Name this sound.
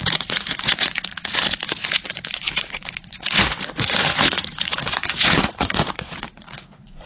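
card pack wrapper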